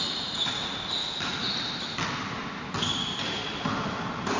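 Basketball bouncing on a gym floor, with the high squeaks of sneakers on the court between the bounces, echoing in a large sports hall.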